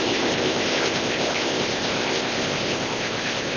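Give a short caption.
Waterfall and river rapids rushing steadily.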